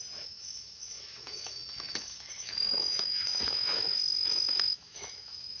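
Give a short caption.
Insects calling.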